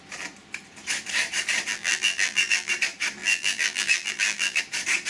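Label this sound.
abrasive cloth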